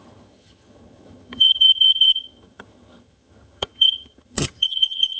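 Kidde carbon monoxide alarm sounding its alarm pattern of four short, high-pitched beeps, about one and a half seconds in and again near the end, with a single beep and a sharp click between.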